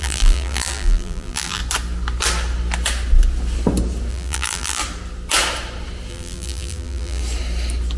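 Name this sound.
cordless driver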